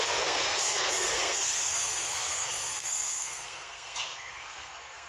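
Southern Class 455 electric multiple unit running through the station at speed: a loud rush of wheels on rail with a faint high whine, dying away about three to four seconds in as the rear of the train goes by.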